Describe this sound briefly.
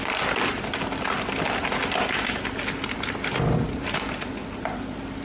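Paper bag of corn masa flour crinkling and rustling as the flour is poured into a glass bowl.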